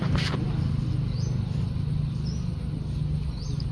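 Outdoor rural ambience: a steady low hum, with a few short, high chirps about a second apart.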